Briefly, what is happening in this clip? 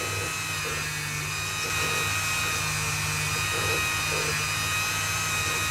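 Small rotary tool with a sanding drum running at high speed with a steady high whine as it sands a carved wooden lure body. Its pitch shifts slightly now and then.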